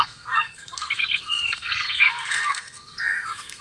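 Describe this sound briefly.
Many birds chirping and twittering together, a busy run of short quick calls.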